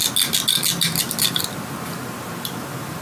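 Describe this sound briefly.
Eyebrow brush dragged through eyebrows clogged with dried liquid latex, giving runs of crisp crackling clicks.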